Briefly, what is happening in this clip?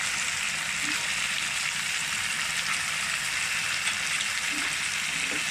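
Green peas, cashews and whole spices sizzling steadily in hot oil in a non-stick pan over a high flame.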